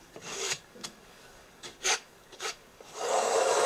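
Metal palette knife scraping and spreading paint across a stretched canvas. A few short strokes come first, then one longer, louder scrape from about three seconds in.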